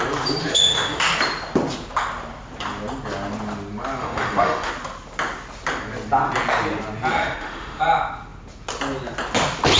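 Table tennis ball repeatedly clicking off rubber-faced bats and bouncing on the table during rallies, short sharp pings at an irregular pace, with people talking and the score being called.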